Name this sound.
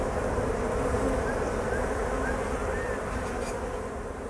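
bees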